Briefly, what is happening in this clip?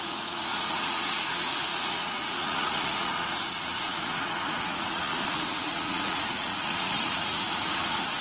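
Boeing CH-47 Chinook helicopter running on the ground, its twin turboshaft engines giving a steady high whine with several held tones over the rush of its turning rotors.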